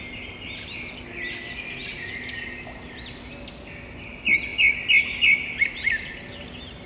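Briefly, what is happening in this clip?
Birds chirping and singing.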